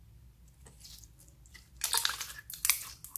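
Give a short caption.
Hands squeezing and squishing clear slime: irregular crackly squelches and small air-bubble pops, coming in bursts.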